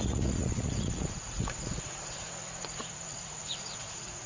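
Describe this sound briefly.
Insects chirring in a steady high-pitched drone.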